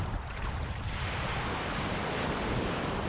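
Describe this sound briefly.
Surf breaking and washing around the legs in shallow water, in two swells.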